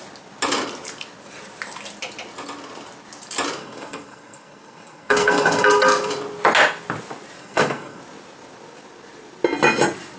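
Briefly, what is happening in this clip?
A wooden spoon stirring thick chili in an enameled cast-iron Dutch oven, knocking against the pot now and then. Later come a few louder clanks with a short ring, as the heavy lid is handled and set on the pot.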